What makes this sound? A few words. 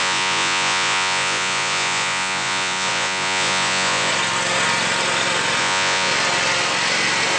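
lawn mower engine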